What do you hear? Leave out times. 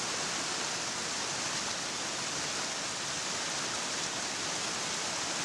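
Waterfall cascading over boulders into a river: a steady, even rushing hiss of falling and splashing water.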